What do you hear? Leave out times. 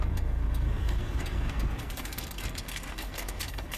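Engine and road noise heard from inside the cab of a moving vehicle.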